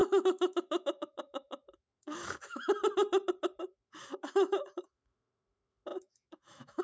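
High-pitched laughter from one person, in four bursts of quick, rhythmic 'ha-ha' pulses with short pauses between.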